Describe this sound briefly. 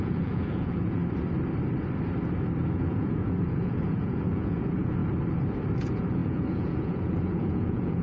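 Steady low road and engine noise heard inside a car's cabin while it drives along a highway.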